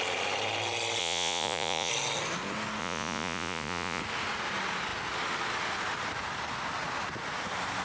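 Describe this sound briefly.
BMW E90's N55 turbocharged inline-six with a catless VRSF downpipe, revving and accelerating through the gears so that its exhaust note rises and falls several times, heard from a car driving alongside.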